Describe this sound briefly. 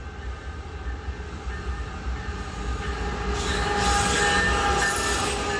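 Level-crossing bell ringing steadily while a diesel-hauled freight train approaches and grows louder.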